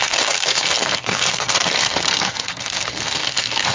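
Clear plastic packaging bag crinkling as it is handled to get at the small bags of diamond-painting drills, with dense crackling loudest in the first second and a half, then softer.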